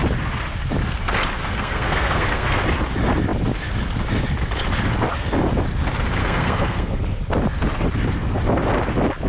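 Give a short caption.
Wind rushing over the camera microphone and knobby mountain bike tyres rolling fast over a dry dirt trail, with the bike rattling and jolting over roots and bumps.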